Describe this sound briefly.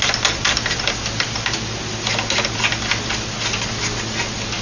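Hardline compression fitting being hand-tightened onto a GPU waterblock.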